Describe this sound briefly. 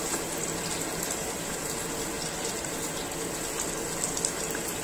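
Buns frying in shallow oil in an electric pot: a quiet, steady sizzle and bubbling, with a few faint clicks from bamboo chopsticks turning them.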